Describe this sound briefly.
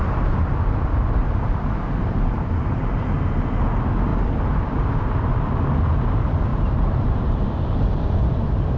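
Steady rumble of a car driving on a road, mostly low tyre and wind noise without distinct events.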